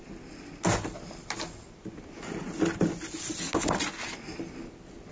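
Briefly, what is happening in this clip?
Hands handling a cardboard LP gatefold sleeve, its paper inner sleeve and booklet: rustling and sliding paper with scattered soft knocks and taps of card.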